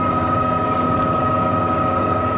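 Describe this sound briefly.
Steady helicopter noise picked up inside the aircraft: an even mechanical drone with a high, unchanging whine on top.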